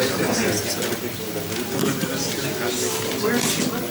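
Indistinct, low conversation of several people, with one sharp click about two seconds in.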